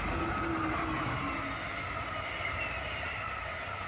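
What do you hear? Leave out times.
Amtrak passenger train behind an electric locomotive passing at speed.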